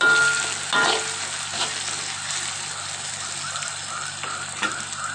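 Ground spice paste sizzling as it fries in oil in a wok. A metal spatula stirs and knocks against the pan twice in the first second, then a steady, quieter sizzle carries on.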